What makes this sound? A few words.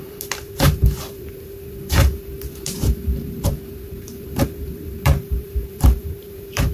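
slime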